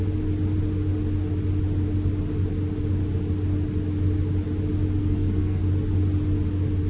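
Steady low drone of a vehicle's engine and road noise heard from inside a moving vehicle, with a constant tone running through it and no change in speed or gear.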